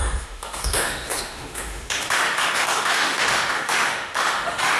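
Celluloid-plastic table tennis ball struck back and forth in a fast doubles rally: sharp pings of ball on bat rubber and table, several within the first two seconds. From about two seconds in, louder swells of noise from the players and spectators follow as the point ends.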